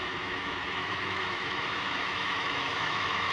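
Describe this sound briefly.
Model passenger train running on the layout track.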